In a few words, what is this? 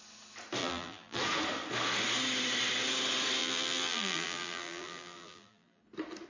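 blender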